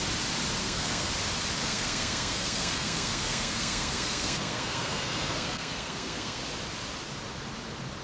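A waterfall rushing steadily: an even, full hiss of falling water. About halfway through it drops a little in level and loses its highest hiss.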